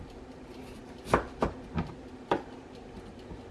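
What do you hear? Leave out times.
Kitchen knife cutting raw peeled potatoes into chunks on a plastic cutting board: irregular sharp knocks of the blade meeting the board, some in quick runs of two or three, over a faint steady hum.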